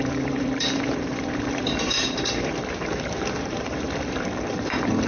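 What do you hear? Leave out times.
A black spatula stirring a pan of pork stewing in thick tomato sauce, with a soft wet churning and a handful of sharp clicks where it knocks against the pan.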